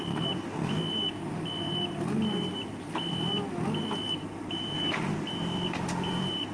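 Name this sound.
forklift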